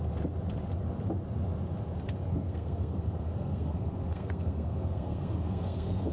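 Road and wind noise inside the cabin of a moving 2001 Volkswagen Jetta GLX with both rear windows lowered: a steady low rumble, with a few faint ticks.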